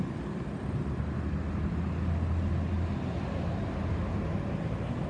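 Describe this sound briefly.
Low, steady rumble of a jet airliner passing high overhead.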